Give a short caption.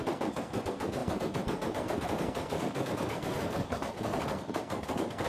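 Batteria alla bolognese ground firework: a long chain of firecrackers going off in a dense, rapid crackle like machine-gun fire.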